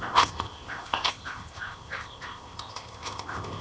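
Air-rifle pellets being handled and loaded into a rotary magazine: sharp clicks, the loudest about half a second in and a pair just after a second, with small ticks and rattles between. Birds call in the background.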